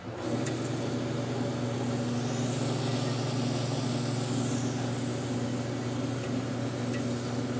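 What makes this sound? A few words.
bandsaw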